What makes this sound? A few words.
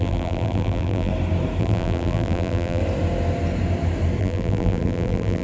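boat engine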